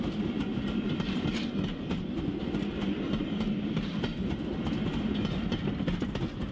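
OO gauge model goods wagons rolling along the track. A steady rumble is laced with rapid, irregular clicking of small metal wheels over the rail joints.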